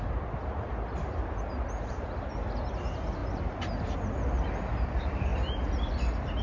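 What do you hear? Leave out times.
Outdoor background: a steady low rumble throughout.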